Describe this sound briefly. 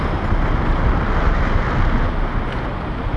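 Wind rushing over the microphone of a camera on a moving bicycle, a steady low rumble, with city traffic noise underneath.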